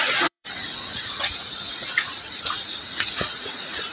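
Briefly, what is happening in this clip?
Steady high insect chirring from the rainforest, with scattered crunches and knocks of footsteps on river stones and pebbles.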